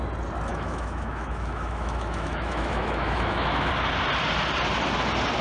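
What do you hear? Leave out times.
A formation of nine BAE Hawk T1 jets flying past overhead.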